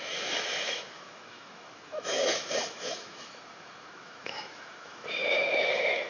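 A young girl sniffling and breathing shakily as she calms down after crying, in three short, faint bouts about two seconds apart.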